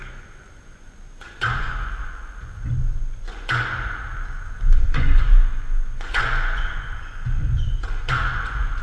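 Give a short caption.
Squash rally.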